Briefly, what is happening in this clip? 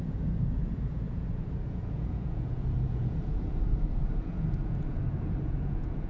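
Car road noise heard from inside the cabin while driving: a steady low rumble of tyres and engine.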